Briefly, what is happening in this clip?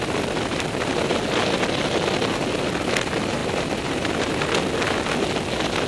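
Steady wind noise buffeting the microphone of a quad bike riding at road speed, with the quad's engine and tyre noise running underneath.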